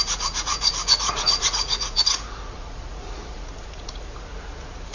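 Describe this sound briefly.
A fine double-sided file rasps on the contact points of a room space-heater thermostat, dressing the welded contacts flat and parallel.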